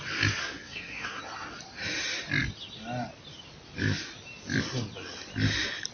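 Domestic boar (pig) grunting faintly, in a loose series of short grunts about one a second.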